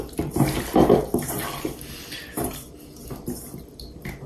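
Hands squishing and turning raw chicken and pork pieces through an oily marinade in a stainless steel bowl: wet squelching with a few louder slaps near the start and about a second in, then quieter.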